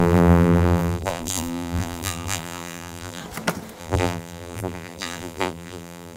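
Low, steady tyre and road noise inside a moving Tesla Model 3 Highland's cabin, fading out about half a second in. Near quiet follows, broken by scattered faint clicks and taps.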